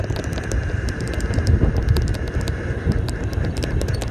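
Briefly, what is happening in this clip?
Golf cart driving along a path: a steady running rumble with a thin whine that drifts slightly in pitch.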